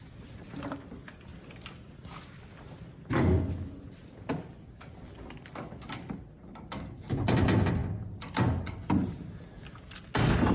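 Intermittent heavy clunks and thuds of metal telescopic-bleacher hardware and decks being worked by hand: a few separate knocks with quieter taps between, the sharpest and loudest near the end.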